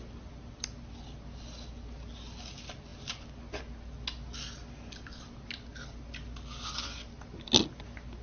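Biting into a raw apple and chewing it with irregular crisp crunches, close to the microphone; one sharp, loud crunch near the end.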